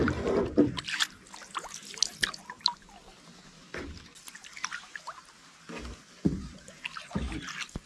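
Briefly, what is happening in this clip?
Wooden canoe paddle stroking through lake water: repeated irregular swishes and splashes, with water trickling and dripping off the blade. A few low thumps fall among the strokes.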